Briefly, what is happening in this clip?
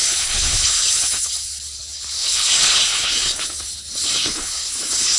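Snake hissing.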